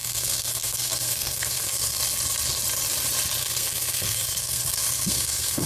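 Butter melting and sizzling faintly in a hot stainless steel pan, with a steady soft hiss as a silicone spatula pushes it around; a few faint taps of the spatula against the pan.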